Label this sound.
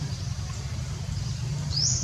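bird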